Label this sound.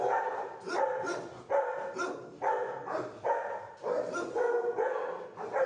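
dog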